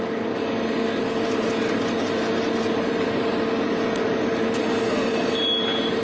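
Steady engine drone with a constant low hum, from the fire truck running to supply water to the sprinkler pipe. Near the end a smoke alarm starts sounding, two high beeps about a second apart.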